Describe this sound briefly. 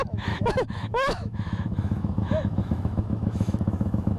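Yamaha Y15ZR's single-cylinder four-stroke engine idling steadily at a standstill, with another motorcycle idling alongside.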